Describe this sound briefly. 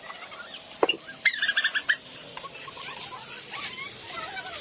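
Food sizzling in a wok of sautéed small sea snails as chopped cabbage is dropped in and stirred with a metal spatula.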